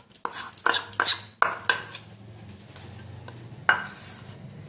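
Spoon tapping and scraping gram flour out of a plastic bowl into a steel mixing bowl: a run of quick knocks for about two seconds, then one sharp clink just before four seconds in.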